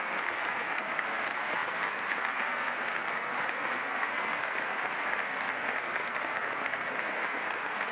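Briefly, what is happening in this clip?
Sustained applause from a large audience giving a standing ovation. It breaks out suddenly and holds at a steady, loud level.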